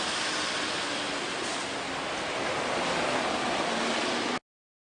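Steady, loud rushing noise of road traffic passing close by on a busy city street. It cuts off abruptly to dead silence near the end.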